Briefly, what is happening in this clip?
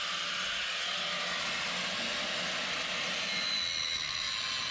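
Angle grinder grinding off the heads of steel rivets that hold a rusted coil spring tower to a truck frame, running continuously with its pitch wavering as it is pressed into the metal.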